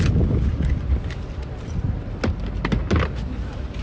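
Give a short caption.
Road traffic rumbling past an open car boot, with a scatter of sharp clicks and knocks from things being handled at the boot.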